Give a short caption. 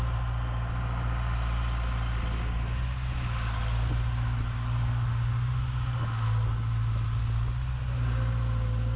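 John Deere 270 skid steer's diesel engine running steadily, with a faint steady whine above it.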